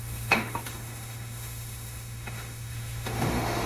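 A sharp knock about half a second in and a fainter one about two seconds later, then near the end a silicone spatula stirring freshly added water through potato curry in a saucepan. A steady low hum runs underneath.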